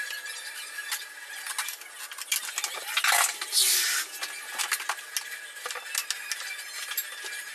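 Light clicks and clinks of small objects being handled at the top edge of a wooden door, with one louder, brief scraping rustle about three seconds in.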